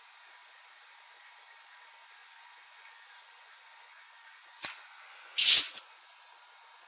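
Air hissing in through the brass valve of an evacuated glass bell jar as it is opened to let air back in: a short hiss about four and a half seconds in, then a louder, slightly longer one about a second later, over a faint steady hiss.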